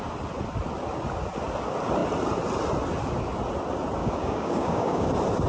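Sea surf washing in over rocks, with wind buffeting the microphone. The surf swells twice, about one and a half seconds in and again near the end.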